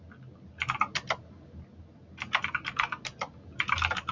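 Computer keyboard typing: three quick runs of keystrokes, a short one about half a second in and two longer ones in the second half.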